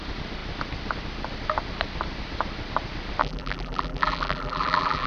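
Woodpecker tapping on a dry tree while foraging: short, sharp, irregular knocks, about two or three a second, not a drumming roll. About four seconds in, a steady rasping sound lasting nearly two seconds joins them.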